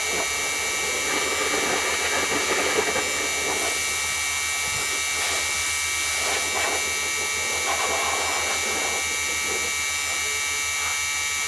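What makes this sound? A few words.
electric motor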